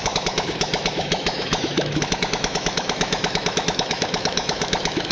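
Honda CB150F single-cylinder four-stroke engine running with its valve cover off after a top-end rebuild (new timing chain, valves and piston kit). The exposed rocker arms and cam chain add a fast, even mechanical clatter to each beat.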